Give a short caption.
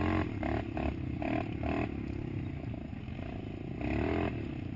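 Dirt bike engine revving up and down again and again while riding a rough off-road trail, with wind buffeting the microphone.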